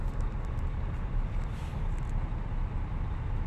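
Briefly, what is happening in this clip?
Heavy diesel truck engine idling steadily as a low, even rumble, heard from inside a truck cab.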